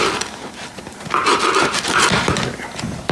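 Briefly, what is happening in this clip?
Bread knife sawing back and forth through a fresh bread-machine loaf, in two spells of rasping strokes, with a few sharp knocks.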